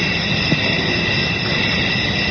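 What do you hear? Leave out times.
Steady chorus of night insects: several shrill, unbroken high-pitched trills at different pitches sounding together.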